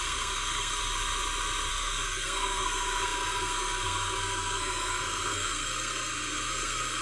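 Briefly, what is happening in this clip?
Milling machine running without cutting while its head travels up the column.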